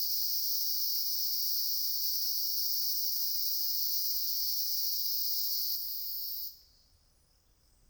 Soundscapes > Nature
Cicadas chirping in the jungle
Cicadas are chirping in the Tenorio National Park in Costa Rica. Recorded with an Olympus LS-14.
jungle, insects, crickets